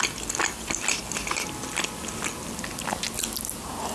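Close-miked eating sounds from a Georgian khinkali dumpling: quiet, scattered wet mouth clicks and chewing, with a bite into the dumpling near the end.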